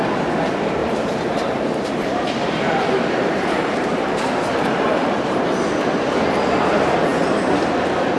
Voices, reverberation in Dome. Sony MS microphone, DAT recorder
Deutschland, European Union, 13 September, 10:13